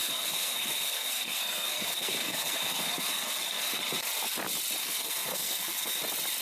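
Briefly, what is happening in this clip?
Wood lathe running while a boring bit in a tailstock drill chuck cuts into the neck of a spinning segmented wooden vase, throwing chips.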